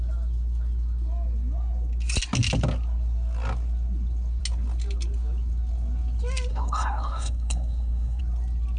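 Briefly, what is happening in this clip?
Beyblade spinning tops launched into a plastic stadium.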